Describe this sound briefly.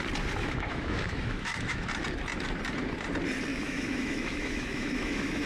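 Mountain bike rolling down a dirt trail: steady tyre noise with rattling and sharp knocks from the bike over rough ground.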